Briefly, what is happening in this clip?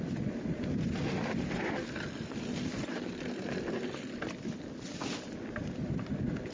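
Mountain bike rolling fast down a dirt singletrack: knobby tyres rumbling over the trail.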